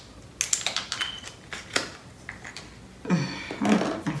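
Plastic baby food squeeze pouch being handled and its screw cap twisted, a run of small irregular clicks and crinkles.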